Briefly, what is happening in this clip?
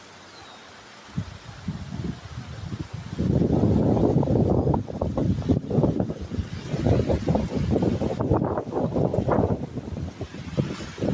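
Wind buffeting a phone's microphone over the rush of floodwater in a storm.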